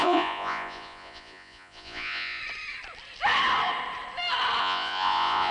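A woman screaming on an old film soundtrack: a sudden loud cry just after the start, then longer wavering screams.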